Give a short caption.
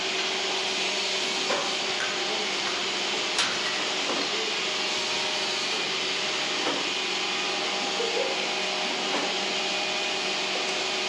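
Semi-automatic auger powder filling machine running: a steady motor hum and whirr as the hopper's agitator and auger turn.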